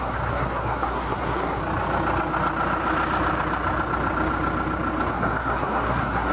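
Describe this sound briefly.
John Deere 310SG backhoe's four-cylinder diesel engine idling steadily, with a steady whine above the engine note.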